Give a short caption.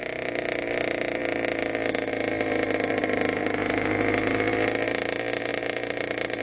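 Kawasaki KX100's two-stroke single-cylinder engine running steadily under way on a dirt bike, heard from the rider's helmet, its note wavering a little.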